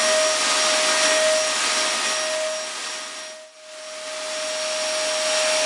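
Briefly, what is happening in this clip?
Vacuum cleaner switched on.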